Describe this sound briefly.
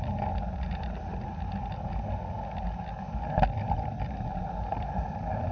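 Model railway train running along the track, heard from a camera riding on it: a steady motor hum over a low rumble of wheels on rail. A few sharp clicks come from the wheels crossing track joints and pointwork.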